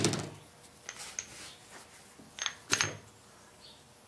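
Hammer blows on a steel pipe driver seating a new seal in an SM465 transmission bearing retainer until it bottoms out, then a few light metallic clinks with a brief ring as the steel pipe is lifted off and set down on the bench.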